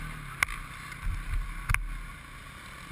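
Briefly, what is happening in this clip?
Motocross bike engine revving hard and backing off again and again as it is raced over a dirt track, heard from a helmet camera, with loud surges and short lulls.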